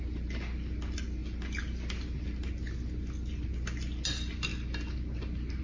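A metal spoon clinking against a ceramic plate of soup while eating: faint small taps, with one sharp clink about three and a half seconds in, over a steady low hum.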